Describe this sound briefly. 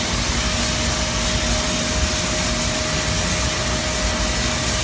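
Santa Fe 3751, a 4-8-4 steam locomotive, heard close by with a steady hiss and low rumble.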